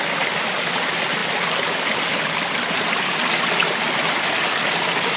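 Small waterfall pouring steadily over rocks, a constant splashing rush of water.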